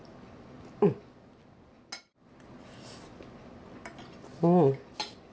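Metal fork clinking on a plate a couple of times, with two short hummed "mmm" sounds from the taster, the louder one about four and a half seconds in.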